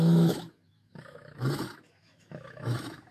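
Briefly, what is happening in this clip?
Male lions roaring.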